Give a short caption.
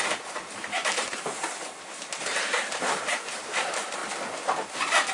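Elastic bandage being wound around a leg over a memory-foam wrap: irregular soft rustling and swishing of the fabric as each turn is pulled snug.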